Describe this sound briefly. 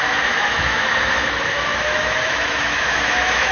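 KiHa 47 diesel railcar's engine running under power as the train pulls away, a steady low drone with a faint tone slowly rising in pitch as it gathers speed.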